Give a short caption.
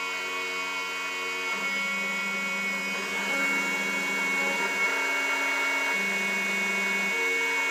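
Bravo Prodegy 3030 CNC router carving pine with a V-bit.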